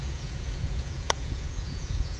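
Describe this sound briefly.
Outdoor ambience: wind rumbling on the microphone.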